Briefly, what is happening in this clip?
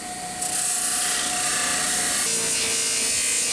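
A bench buffer spinning a 6-inch abrasive sanding wheel, with the steel of a pair of pliers pressed against it to polish around the rivet: a loud grinding hiss over the motor's steady whine. The pitch and level shift a few times.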